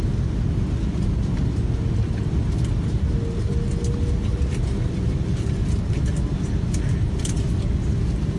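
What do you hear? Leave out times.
Airliner cabin noise on descent: a steady low rumble of jet engines and airflow heard from a seat by the window.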